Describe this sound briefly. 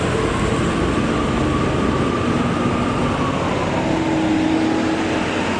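A bus's 'serigala' (wolf) howling exhaust wails over the diesel engine's running, its pitch rising and falling slowly like a siren, three rises in all.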